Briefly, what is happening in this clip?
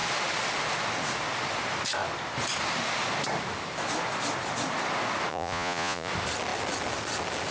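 Curved pruning saw cutting through wet branches: a run of rasping strokes.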